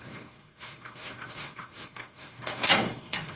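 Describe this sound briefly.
Scattered clicks, taps and knocks of hands unplugging cables from the back of a desktop computer and handling its metal case.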